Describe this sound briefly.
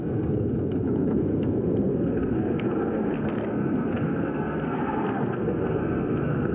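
Mountain bike descending a dirt singletrack: steady wind rush on the microphone and tyre rumble, with rattling knocks over bumps and a higher whirring that comes and goes.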